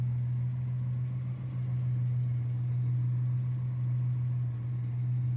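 Mitsubishi Montero's 3.0-litre V6 engine idling steadily, heard up close in the open engine bay as a constant low hum.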